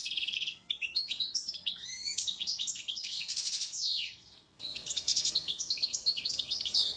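European goldfinch singing: a rapid, twittering run of quick rising and falling notes mixed with buzzy trills, with a brief pause about four seconds in.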